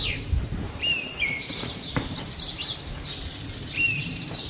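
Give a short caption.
Several wild birds singing and calling, with many short chirps and whistles throughout, over a low outdoor rumble. Occasional rustles and knocks come from camping gear being handled close by.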